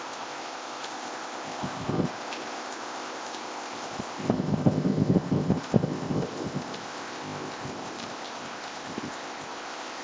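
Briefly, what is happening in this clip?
Heavy, steady downpour hissing throughout.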